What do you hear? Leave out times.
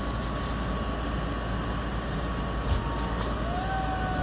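Steady rushing roar of a fire hose's water spray on a burning pickup, the fire hissing to steam, with a steady machine whine.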